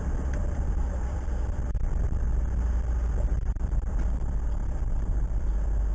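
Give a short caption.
Steady in-cabin road noise from a car driving on a wet highway, picked up by a dashcam: a continuous low engine and tyre drone under an even hiss.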